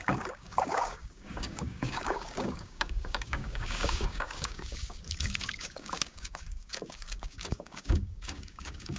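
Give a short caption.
Handling noise in a fishing kayak: irregular bumps, rustles and several sharp knocks as gear and a landing net are moved about and knocked against the hull.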